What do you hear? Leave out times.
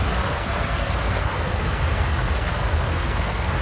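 Waterfall: a steady, loud rush of falling water that starts suddenly and runs on without a break.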